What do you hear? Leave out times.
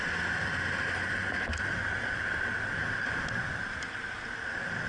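Riding noise of an electric bicycle climbing a steep street in traffic: a steady high whine and hiss with road rumble.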